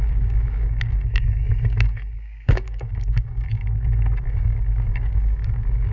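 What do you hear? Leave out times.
A mountain bike ridden fast down a rough trail, heard through a chest-mounted camera's microphone: steady low wind noise with frequent clicks and rattles from the bike over bumps.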